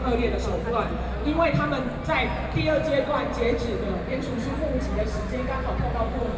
Jinan Rd., Zhongzheng Dist. - Student activism
Walking through the site in protest, People and students occupied the Legislature Yuan